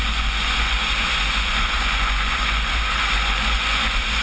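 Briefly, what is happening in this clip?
Motor and propeller of a large radio-controlled Cessna 185 floatplane running at a steady speed in flight, with air rushing over the airframe.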